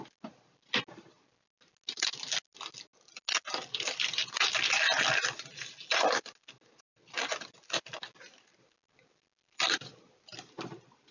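Foil trading-card pack wrapper crinkling and tearing as it is pulled open by hand, in irregular bursts that are busiest from about three and a half to six and a half seconds in, with a sharp crackle about a second in and another near ten seconds.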